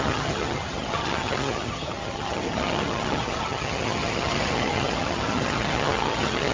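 Sea surf washing steadily onto a beach, with wind rumbling on the microphone.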